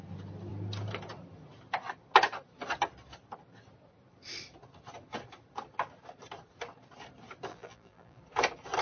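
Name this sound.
plastic casing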